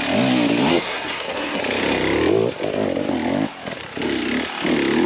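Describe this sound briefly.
Off-road dirt bike engines revving in repeated throttle bursts under load on a steep forest climb, the pitch rising and falling with each blip.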